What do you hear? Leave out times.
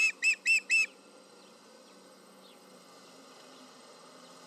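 Osprey calling.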